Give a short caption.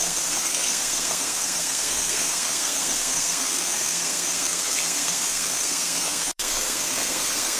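Shallow rocky stream running steadily, with light splashing as a plucked bird is washed in the water.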